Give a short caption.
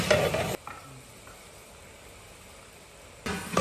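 A long flat metal ladle stirring and scraping chopped tomatoes and brinjal as they sizzle in oil in a large metal cooking pot.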